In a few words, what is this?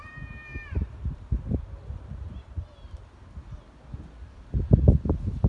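wind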